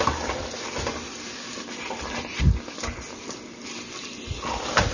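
Wooden spoon stirring a thick minced-chicken and onion stew in a stainless steel pot, scraping and squelching through the mixture over a soft sizzle, stirred fast to keep it from sticking. Two dull thumps, about three seconds in and near the end.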